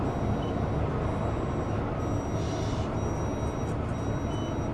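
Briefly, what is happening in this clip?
City bus standing at a stop with its front door open, the engine idling steadily, with scattered clicks and knocks.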